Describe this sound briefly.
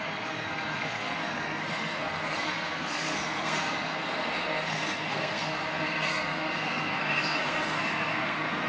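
Double-stack intermodal freight train's well cars rolling past steadily, wheels running on the rail.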